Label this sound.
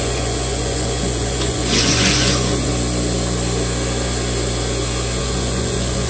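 fabric rustle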